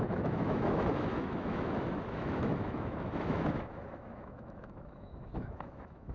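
Rush of wind on the microphone mixed with longboard wheels rolling on asphalt while sailing along, loud and even, then dropping sharply about three and a half seconds in, with a few light clicks near the end.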